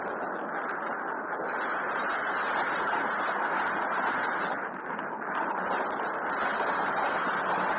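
Steady, loud wind and rain noise on the camera's microphone, dipping briefly about two thirds of the way through.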